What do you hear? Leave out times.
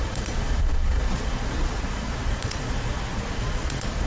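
Computer mouse clicking.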